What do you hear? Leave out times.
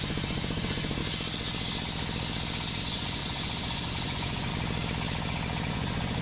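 A large circular saw bench running with a fast, steady pulse.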